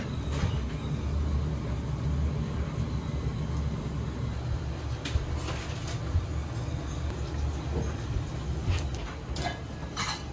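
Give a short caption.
Steady low rumble of kitchen machinery, with several sharp clicks and knocks of utensils and containers being handled.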